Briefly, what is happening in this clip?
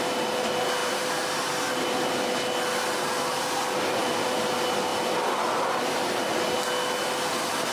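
Sebo Airbelt C3 cylinder vacuum cleaner running steadily with a constant whine, its floor head pushed back and forth over thick-pile carpet.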